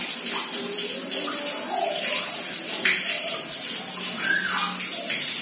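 Water running steadily from a wall tap and splashing onto a tiled floor, an even hiss.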